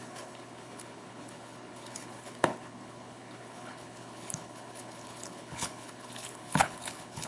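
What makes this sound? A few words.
knife cutting meat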